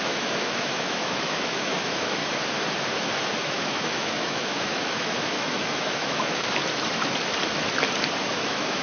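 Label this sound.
waterfall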